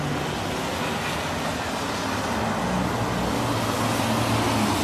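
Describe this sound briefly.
A car driving by on a wet street.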